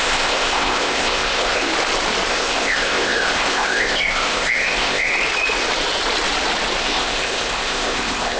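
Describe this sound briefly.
Forest river flowing with a steady rushing. Short bird chirps come through a few times.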